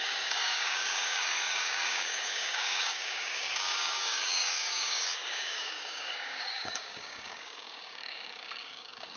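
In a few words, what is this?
angle grinder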